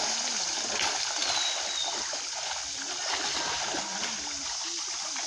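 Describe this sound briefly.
Shallow muddy pond water sloshing and splashing as people wade through it hauling a seine net, with voices in the background.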